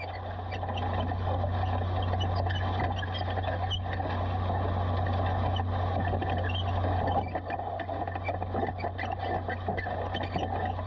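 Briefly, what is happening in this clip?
Cockshutt 1850 tractor engine running steadily under load as it pulls a multi-bottom plow through sod, heard from the plow close behind the tractor.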